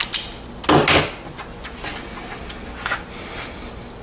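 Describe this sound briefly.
Sharp clicks and clacks of a hand-held self-adjusting wire stripper being picked up, squeezed on a wire end and set down on a workbench.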